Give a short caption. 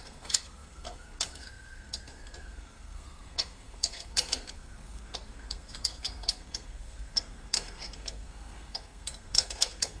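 Hand thread tap being worked into a rocker stud hole in a Moto Morini 500 cylinder head, giving irregular clicks and ticks as it cuts and is backed off every so often to break the chips.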